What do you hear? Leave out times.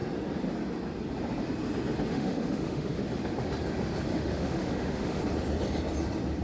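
Freight cars rolling past on the rails.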